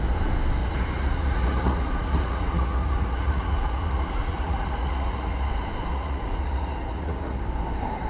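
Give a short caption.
Electric commuter train running, heard from inside the driver's cab.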